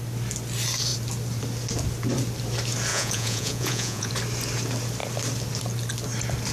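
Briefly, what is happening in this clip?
Bandage scissors snipping and crunching through the cotton padding of a leg cast in short, irregular cuts, over a steady low hum.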